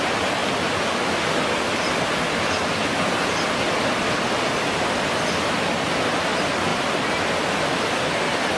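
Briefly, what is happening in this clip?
Whitewater of a canoe slalom course rushing in a steady, unbroken roar.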